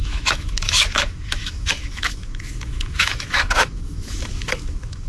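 Hands seating a 3S LiPo battery pack in an RC car's battery tray and fastening it down: a run of short scrapes and plastic clicks, over a steady low rumble.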